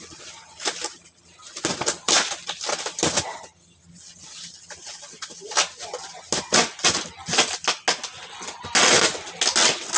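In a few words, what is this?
plastic sacks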